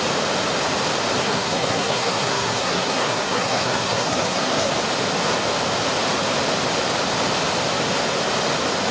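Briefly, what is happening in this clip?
Waterfall pouring over a rock ledge into a river pool: a loud, steady rush of falling water.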